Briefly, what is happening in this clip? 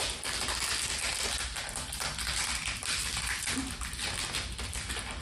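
Snack packaging being opened by hand: a cardboard box of wafer sticks and its plastic inner wrapper crinkling, rustling and tapping.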